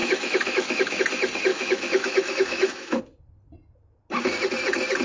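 Electric starter of a Racer Corvus 50 moped cranking the engine with a fast, even pulsing, and the engine does not catch. The cranking stops about three seconds in and starts again after a pause of about a second.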